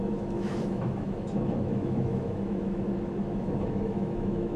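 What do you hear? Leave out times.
Glacier Express electric train running on metre-gauge track, a steady rumble with a constant low hum and a few sharp clicks from the wheels.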